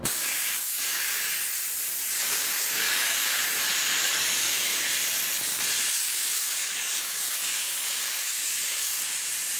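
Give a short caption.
Plasma cutter cutting steel: a loud, steady hiss of the cutting arc and air.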